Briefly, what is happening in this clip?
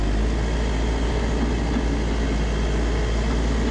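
New Holland B95 backhoe loader's diesel engine running steadily while the machine drives and pushes dirt with its front loader bucket.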